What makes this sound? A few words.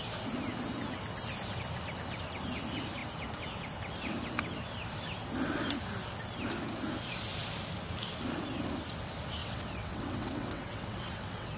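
insects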